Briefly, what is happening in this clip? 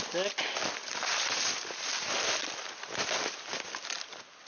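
Heavy forged felling axe (1850 g head on a 75 cm handle) chopping into the base of a dead standing tree.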